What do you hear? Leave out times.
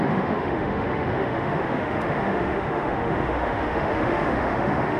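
Fast mountain river rapids rushing steadily over rocks, with a few faint clicks.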